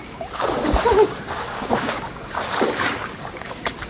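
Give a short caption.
Water splashing and sloshing as a person dips into a cold river, in several bursts, over the steady flow of the river.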